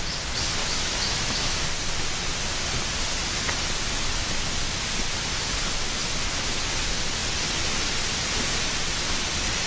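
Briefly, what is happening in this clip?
Steady, loud rush of water, like a waterfall or river rapids.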